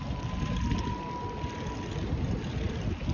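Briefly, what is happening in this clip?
Low, uneven rumble of wind buffeting the microphone of a handlebar-mounted camera on a moving bicycle, mixed with the bicycle's tyres rolling over brick paving.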